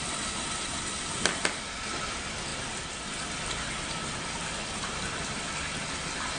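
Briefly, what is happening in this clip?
Water-jet aspirator pump on a running tap, a steady rush of water as it pulls a vacuum.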